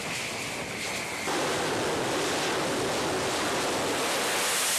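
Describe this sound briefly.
F-35 fighter jets' Pratt & Whitney F135 turbofan engines running on a carrier flight deck.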